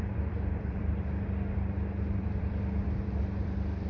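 Steady low outdoor rumble with a constant low hum underneath and no distinct event.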